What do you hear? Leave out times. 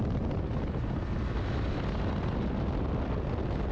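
BMW R1200GS Adventure boxer-twin engine running under way with heavy wind noise on the microphone.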